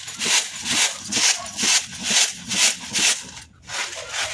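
Rice grains being winnowed on a woven bamboo winnowing tray: rhythmic swishing and rattling as the grain is tossed and shaken, about two strokes a second. There is a short pause near the end, then it goes on more softly.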